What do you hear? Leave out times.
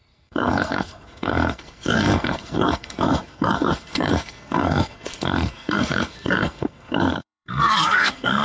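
Horse vocalising.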